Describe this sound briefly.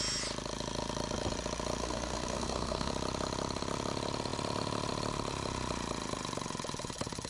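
An electric drill pressed to the flywheel spins over a Microcosm H76 twin-cylinder model gas engine in an attempt to start it: three cranking runs, short.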